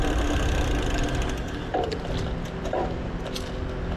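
Trek Domane road bike's rear freehub ticking while it coasts, over a low rumble of tyres and wind. Two short squeaks with falling pitch come about two and three seconds in.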